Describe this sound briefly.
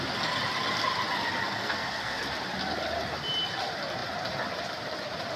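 Motorcycle engine running as the bike rides through floodwater on a street, over a steady hiss of water.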